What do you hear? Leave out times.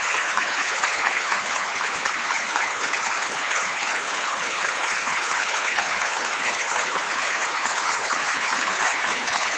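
Congregation applauding at length in a church.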